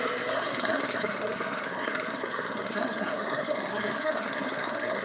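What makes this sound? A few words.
power weeder engine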